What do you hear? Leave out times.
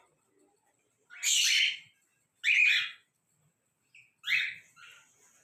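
Male cockatiel giving about fifteen short chirping calls in irregular bursts, some in quick pairs and triples.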